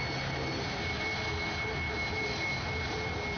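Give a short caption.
Lockheed T-33 Shooting Star's Allison J33 turbojet running at taxi power: a steady jet rumble with a high whine held on one pitch.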